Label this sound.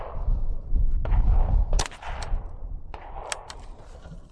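rifle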